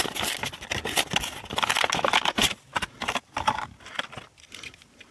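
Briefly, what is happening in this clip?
Cardboard backing card tearing and the plastic blister crinkling and crackling as a diecast toy car's blister pack is ripped open from the bottom.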